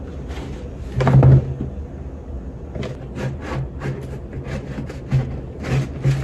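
Cardboard gift boxes being handled: one loud thump about one and a half seconds in, then a run of short scrapes, knocks and rustles as a box is lifted out and its lid worked.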